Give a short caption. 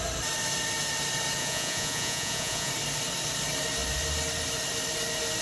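Hankook Protec 9-NC CNC lathe turning a large metal ring, the spindle running while a carbide insert cuts, with steady high whining tones over the machine noise.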